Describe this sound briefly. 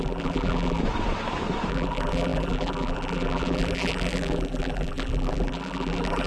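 Electric mountain bike being ridden over a rough trail: tyres rumbling and scraping on stony ground, with irregular rattles and knocks from the bike, and a faint steady whine that comes and goes.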